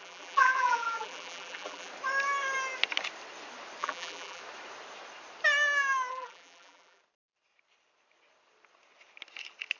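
A black-and-white cat meowing three times, each meow falling in pitch. Faint scattered clicks come near the end.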